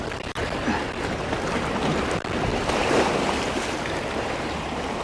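Sea water washing and surging against the rocks of a breakwall, a steady rushing noise that swells a little around the middle, with wind on the microphone.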